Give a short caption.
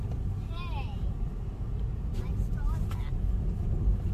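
Small car's engine and tyre noise heard from inside the cabin while driving on rural roads: a steady low rumble.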